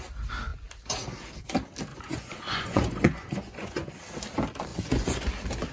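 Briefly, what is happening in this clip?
Handling noise.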